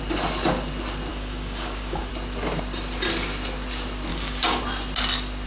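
Dried wood ear fungus pieces clicking into a glass jar and the plastic mesh sheet of a food dehydrator tray being handled: a few scattered light clicks and rattles, the sharpest near the end.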